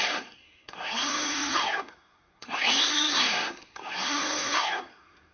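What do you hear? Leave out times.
Two Milwaukee M18 cordless circular saws, a 7 1/4-inch non-Fuel and a 6 1/2-inch Fuel, run in turn with no load.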